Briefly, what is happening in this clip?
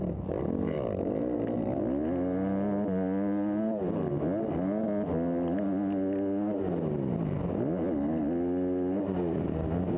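Motocross dirt bike engine ridden hard, its pitch climbing and dropping back again and again as the throttle is worked through the gears.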